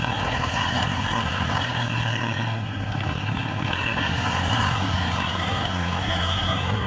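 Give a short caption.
Amphibious Combat Vehicle's diesel engine running as the eight-wheeled vehicle drives on dirt, with a high whine that rises and falls in pitch.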